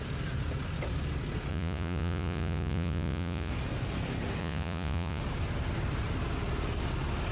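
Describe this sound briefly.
A steady low engine rumble, like a vehicle running.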